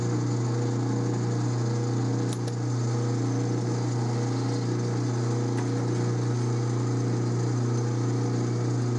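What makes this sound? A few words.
lathe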